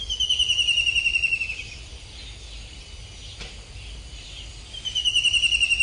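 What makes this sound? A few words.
bird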